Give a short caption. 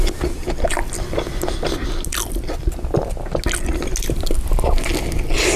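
A man chewing a mouthful of burger, close to the microphone, with many short crunchy clicks and wet mouth sounds as he chews.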